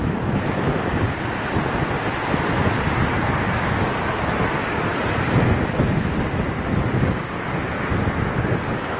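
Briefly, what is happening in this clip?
Road noise heard while riding a bicycle in city traffic: wind rushing over the action camera's microphone and vehicles going by.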